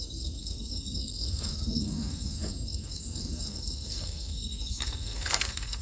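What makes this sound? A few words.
cricket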